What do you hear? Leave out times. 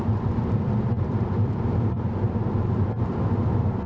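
Steady road and engine noise inside a VW Passat B7's cabin while cruising at road speed, mostly a low tyre rumble with a hum.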